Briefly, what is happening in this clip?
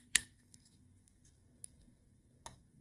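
Small hard plastic toy pieces clicking as they are handled.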